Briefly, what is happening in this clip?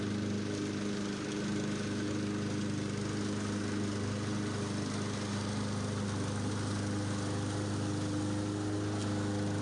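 Honda HRX217VKA walk-behind mower running steadily under load while cutting grass, set to full mulch with the rear door shut.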